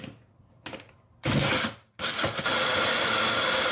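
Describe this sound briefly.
Clicks and knocks as a small electric jar blender is handled and set on its base.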